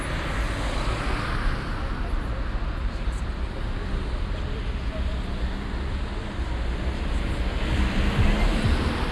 cologne, barbarossaplatz, verkehrsabfluss luxemburgerstrasse - koeln, barbarossaplatz, verkehrsabfluss luxemburgerstrasse 02
strassen- und bahnverkehr am stärksten befahrenen platz von köln - aufnahme: nachmittags
soundmap nrw: